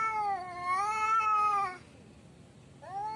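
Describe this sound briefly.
Male domestic cats yowling in a territorial standoff.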